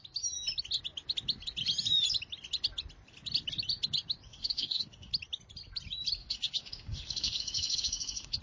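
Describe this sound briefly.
Several European goldfinches chattering together, a dense unbroken run of quick high chirps and twitters.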